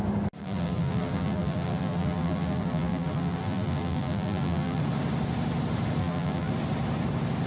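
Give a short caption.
Canal express boat's diesel engine: a lower, uneven engine sound with water noise at the pier.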